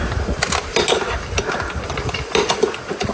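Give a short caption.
Hand-pump oil filler can being worked.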